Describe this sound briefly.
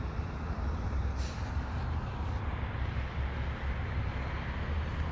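Steady low rumble of road traffic.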